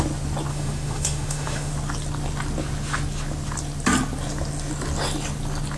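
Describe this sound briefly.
People eating a meal of momo and barbecued meat: chewing, with scattered sharp clinks of tableware. A steady low hum runs underneath.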